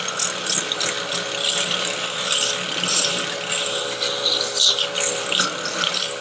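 Sandpaper scratching irregularly against a wooden bottle-stopper blank spinning on a Penpal benchtop pen lathe. The lathe's motor whines steadily underneath.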